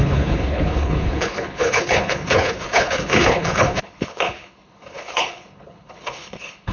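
Kitchen knife chopping an onion on a bamboo cutting board: a run of quick, irregular knocks of the blade on the wood, starting about a second in, with the strokes more spaced out near the end.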